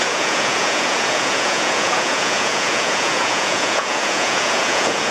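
Steady, loud rush of fast-flowing water, an even hiss with no breaks.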